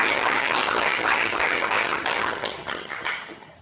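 Audience applauding, dense clapping that thins and fades over the last second, then cuts off abruptly just before the end.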